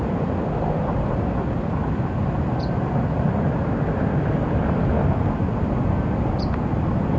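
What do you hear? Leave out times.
Steady rushing background noise.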